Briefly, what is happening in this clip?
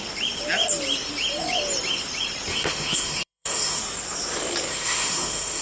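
Insects trilling steadily at a high pitch in an orchard, a dense continuous chorus with a fine pulsing texture.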